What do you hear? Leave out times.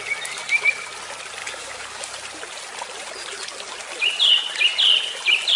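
Water trickling steadily, as from a small stream, with a bird calling over it.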